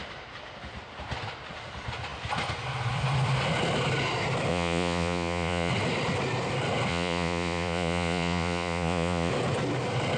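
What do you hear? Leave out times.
JR West 287 series electric express train passing close by, its wheels clattering over the rail joints.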